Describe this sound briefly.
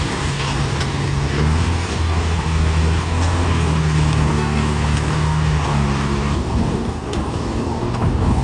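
Heavy dump truck's diesel engine running under load.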